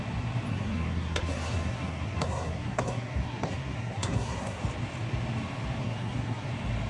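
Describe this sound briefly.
Rice grains and salt being stirred and scraped around a hot nonstick wok with a wooden spatula, giving a steady dry, scratchy hiss over a low hum.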